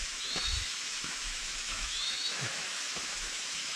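Steady rush of a creek and small waterfall, with a bird giving two short chirps, one about half a second in and one past the halfway point, and soft footfalls on a dirt trail.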